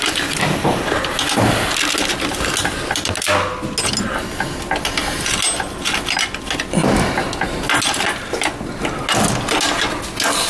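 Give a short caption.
A wrench working the rear axle nut of an e-bike hub motor as it is tightened, giving rapid, irregular metallic clicking and ticking.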